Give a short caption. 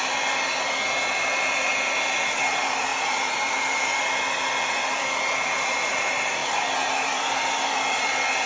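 Small handheld blow dryer running steadily, a rush of air with a steady high whine, as it blows wet acrylic paint across the canvas.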